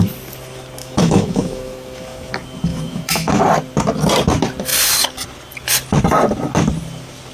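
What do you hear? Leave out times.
Ryobi cordless drill driving screws into a wooden board.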